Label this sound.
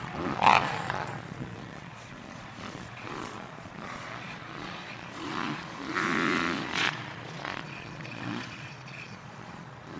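dirt bike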